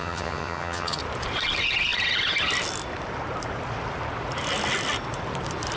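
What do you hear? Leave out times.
Okuma Ceymar C-30 spinning reel's drag buzzing in three short bursts as a hooked steelhead pulls line off against it.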